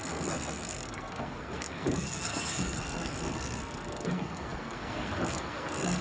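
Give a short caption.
Fishing reel being wound in short spells under the load of a hooked fish, with the gears whirring each time the handle turns.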